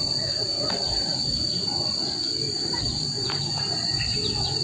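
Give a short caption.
Insects keep up a steady, high-pitched buzz, with a low rumble underneath and a few faint clicks.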